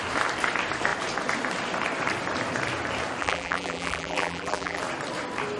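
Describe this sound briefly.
Audience applauding.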